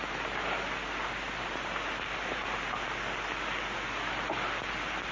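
Steady low hiss with a few faint scattered clicks and rustles.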